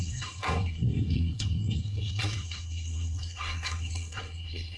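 Scattered clicks and knocks of a sheet-metal circuit-board bracket and its wiring being handled and worked into an air-conditioner unit, the sharpest about two thirds of a second in. A steady low hum runs underneath.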